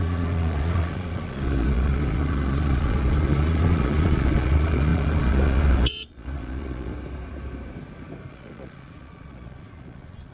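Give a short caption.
Motorcycle engine running with wind buffeting the microphone while riding.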